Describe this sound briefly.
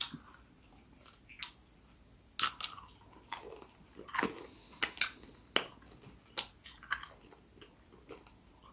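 Hard watermelon jawbreakers being sucked and chewed in the mouth: irregular wet mouth clicks and hard candy clacking against teeth.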